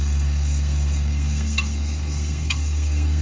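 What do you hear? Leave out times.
Gas welding torch flame hissing as aluminium filler rod is melted into an alloy wheel rim.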